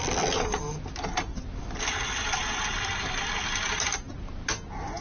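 NEC SuperBeta HiFi Betamax VCR's tape mechanism running with its cover off: light mechanical clicks, then a steady motor-and-gear whir for about two seconds that stops with a click, followed by another click.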